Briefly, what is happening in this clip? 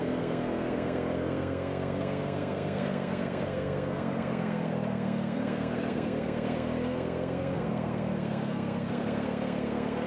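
Tillotson 212 single-cylinder kart engine with a Stage 1 kit running hard at high revs, its pitch wavering as the kart laps the track.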